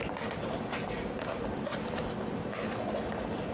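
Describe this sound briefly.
Toy packaging being torn and opened by hand: continuous rustling and scraping of cardboard and plastic, with many sharp clicks and crackles.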